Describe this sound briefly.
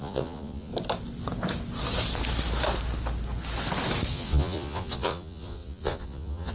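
Scattered clicks, rattles and rustling from hands and tools working on a flat-screen TV's plastic rear parts during disassembly.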